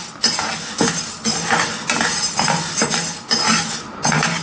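Stainless steel ladle scraping and stirring whole urad dal as it dry-roasts in a ceramic-coated frying pan. The lentils rattle against the pan with each stroke, about two strokes a second.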